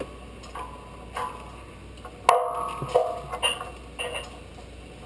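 Metal clicks and knocks from a metal truss tower and chain hoist being rigged. A louder clank about two seconds in rings briefly.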